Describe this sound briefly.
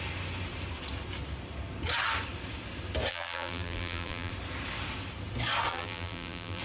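Rice vermicelli stir-frying in a wok, sizzling, while a spatula scrapes and knocks against the pan in a dozen or so irregular strokes. A steady low hum runs underneath.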